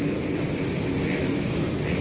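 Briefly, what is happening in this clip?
Many motocross bike engines running together, a loud, steady drone that holds through the whole stretch.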